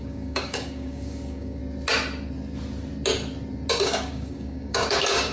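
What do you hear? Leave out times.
Metal spoon clinking against a serving plate.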